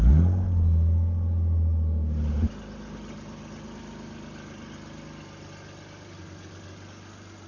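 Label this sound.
car engine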